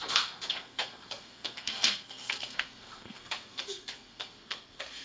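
A young girl making kissing smacks with her lips in quick succession, about three or four a second, counting off kisses.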